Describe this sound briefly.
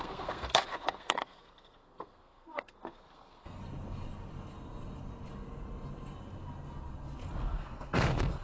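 Car collision recorded by a dashcam inside the car.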